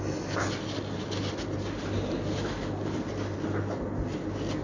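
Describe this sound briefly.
Paper tissue rubbing against a glass jar, wiping paint off the glass.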